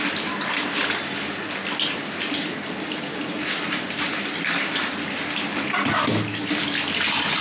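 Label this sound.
running water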